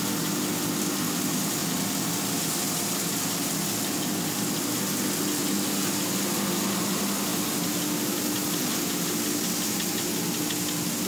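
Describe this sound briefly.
Puffed rice (muri) making machine running: its belt-driven drum and pulleys turning with a loud, steady mechanical noise and a low hum that holds unchanged.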